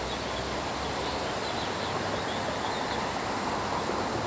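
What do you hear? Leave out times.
Steady summer rain falling on grass, with wind swelling in gusts and faint high chirps throughout.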